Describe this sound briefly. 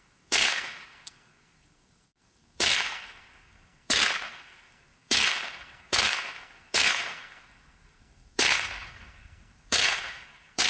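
Gunshots, each ringing out in a fading echo.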